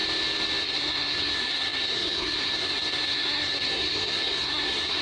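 Steady hiss with a faint constant hum underneath, unchanging throughout, with no clicks or other events.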